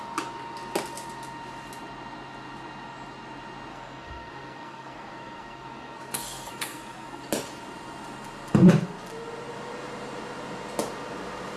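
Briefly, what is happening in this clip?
TIG welding arc from an HTP Invertig 221 running at about 90 amps.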